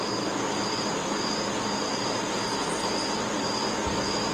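A cricket chirping steadily, a high chirp repeating about two or three times a second, over a steady background hiss.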